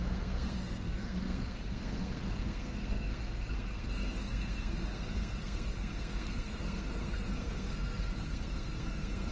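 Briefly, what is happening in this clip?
Ashok Leyland sleeper bus engine and road noise heard from inside the driver's cabin, a steady low drone.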